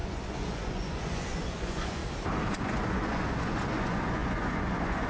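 A steady rumbling noise. About two and a half seconds in it changes abruptly, with a click, to the louder, steady road and engine noise of a car driving along a street.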